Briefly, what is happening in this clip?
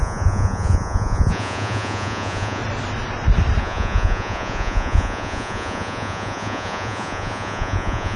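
Outdoor ambience with wind rumbling on the microphone.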